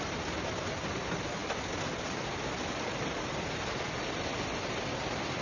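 Heavy rain pouring down in a storm: a loud, dense, steady hiss.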